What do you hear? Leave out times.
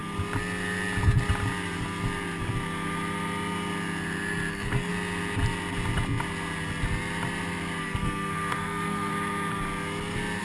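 Ski-Doo snowmobile engine running under load as the sled pushes through deep powder, its pitch rising and falling with the throttle.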